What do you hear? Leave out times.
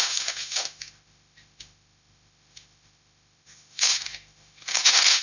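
Sheets of parchment paper rustling and crinkling as they are handled and smoothed over a diamond painting canvas, in two stretches.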